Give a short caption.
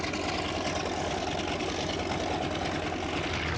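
Grumman TBM-3E Avenger's Wright R-2600 Cyclone 14-cylinder radial engine idling with a rough, pulsing beat.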